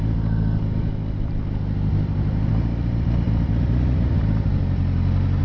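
Kawasaki Concours 1000 (GTR1000) motorcycle's inline-four engine running with a steady note as the bike rides along.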